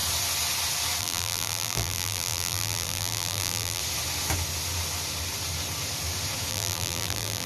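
Food sizzling in a hot pan on the stove: a steady hiss that starts suddenly at the very beginning and holds level throughout, with a low steady hum underneath and a couple of faint knocks.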